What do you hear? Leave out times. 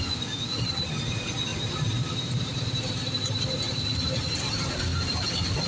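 A high-pitched whine over the engine and road rumble inside a moving bus.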